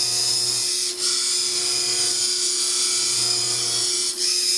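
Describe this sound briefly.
Small electric motor of a homemade RC tugboat running with a steady high whine, cutting out briefly several times as it is switched off and on again.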